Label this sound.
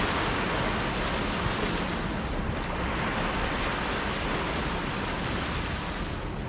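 ocean waves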